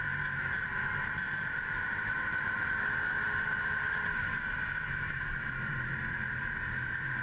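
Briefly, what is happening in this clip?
Modified race car's V8 engine running hard at racing speed, picked up close by a hood-mounted camera with wind rush. The engine note swells and eases as the throttle comes on and off through the turns.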